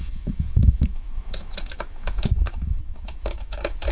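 Irregular small clicks and taps of a Phillips screwdriver and the metal base of an AirPort Extreme base station being handled on a wooden floor, over low handling bumps.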